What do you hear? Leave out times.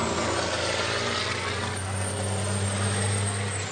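Diesel semi-truck tractors racing on a short oval track, their engines running loud and steady.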